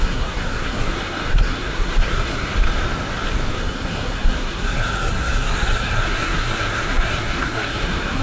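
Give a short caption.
Wind buffeting the microphone over small waves washing in shallow sea water, with a few gusts thumping on the microphone.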